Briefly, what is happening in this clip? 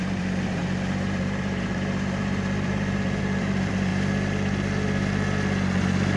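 Kubota B7100 compact tractor's three-cylinder diesel engine running steadily under load, growing louder as the tractor drives up close.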